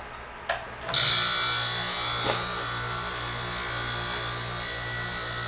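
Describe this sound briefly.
A few light clicks.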